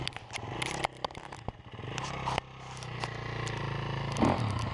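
Enduro dirt bike engine running on a steep dirt hill climb, with scattered sharp clicks in the first few seconds and a louder rev about four and a half seconds in.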